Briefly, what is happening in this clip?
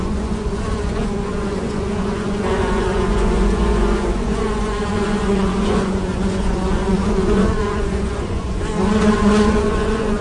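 A swarm of bees buzzing as they forage on maize tassels: a steady wingbeat hum whose pitch wavers up and down as individual bees fly close and away.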